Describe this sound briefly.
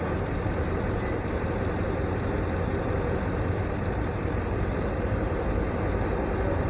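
Steady low rumble of idling vehicle engines.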